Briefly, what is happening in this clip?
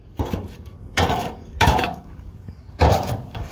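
A metal shovel scraping across concrete and knocking against a metal trash can as ash is cleared from around its base, in about four separate scrapes.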